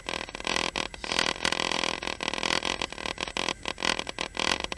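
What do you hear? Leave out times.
A passenger train running, heard from inside the carriage: a steady, dense noise with frequent brief dips in level.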